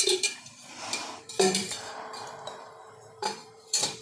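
Metal kitchen utensils clinking and knocking together, about six sharp clinks, the loudest about one and a half seconds in, which leaves a lingering ring.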